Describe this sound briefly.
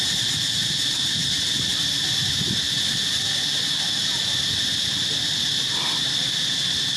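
Steady insect chorus, a continuous high buzzing at several pitches at once, unbroken throughout.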